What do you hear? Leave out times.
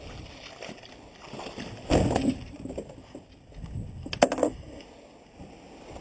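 Plastic kayak being handled and boarded at a muddy, weedy bank: uneven rustling and scraping.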